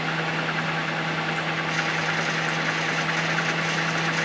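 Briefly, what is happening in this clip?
Saturn microwave oven running on high power during a heating test.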